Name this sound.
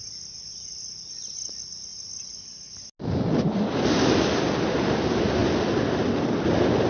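wind noise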